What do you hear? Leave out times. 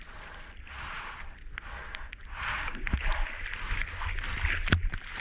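Seawater splashing and sloshing against a surfboard as a surfer paddles through choppy surf, in irregular splashes, with wind rumbling on the action camera's microphone.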